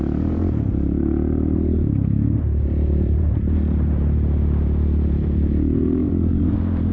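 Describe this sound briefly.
Kayo T4 250 dirt bike's single-cylinder four-stroke engine running as it is ridden off-road, the revs rising and falling with the throttle.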